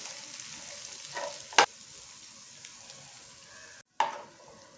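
Metal spatula scraping and knocking against a kadai as dry-roasted chicken sukka is stirred, with a faint sizzle underneath. There are three strokes in the first two seconds, the last the loudest, and one more sharp stroke just after four seconds.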